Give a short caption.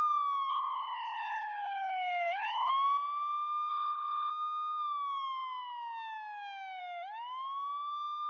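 A siren wailing in slow cycles. Each cycle climbs quickly, holds its pitch for a moment.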